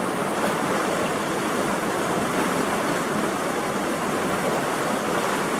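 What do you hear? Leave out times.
River rapids rushing steadily over rocks, a constant even roar of white water.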